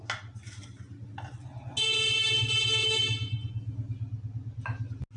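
A vehicle horn sounds once, a steady held tone lasting about a second and a half, over a steady low hum. A few faint clicks are heard before and after it.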